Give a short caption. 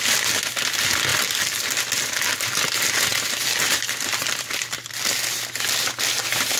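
Plastic wrap and a paper bag crinkling and rustling in handling as hands unwrap blocks of white chalk, with many sharp crackles.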